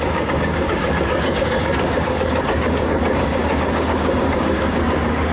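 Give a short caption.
Heavy earthmoving machinery, such as a bulldozer or dump truck, running steadily.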